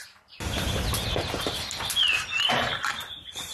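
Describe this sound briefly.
Fingers mixing rice and fish curry on a steel plate, giving soft scattered clicks and scrapes. Birds chirp in the background.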